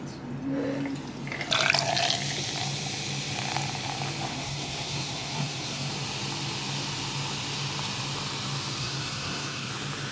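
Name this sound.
water pouring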